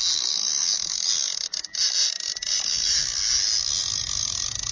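Clicker on a conventional sturgeon reel buzzing steadily as the hooked fish pulls line off, with wind rumbling on the microphone.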